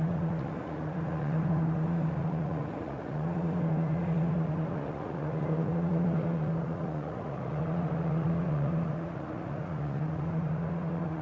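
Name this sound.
ship engine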